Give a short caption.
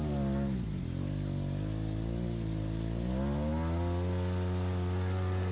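Off-road side-by-side engine revving up and down over and over.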